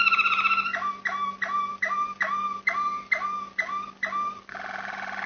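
Male Malinois (Waterslager) canary singing: a held whistled note that falls slightly, then about nine separate repeated notes at a little over two a second, and near the end a rolling trill that rises in pitch.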